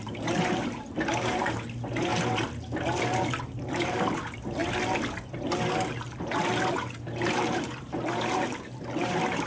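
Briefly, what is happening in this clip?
Hotpoint HTW240ASKWS top-load washer agitating a tub full of water and clothes.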